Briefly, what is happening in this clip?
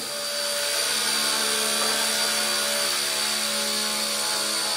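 Small electric RC helicopter in flight: a steady high-pitched motor whine over a lower rotor hum.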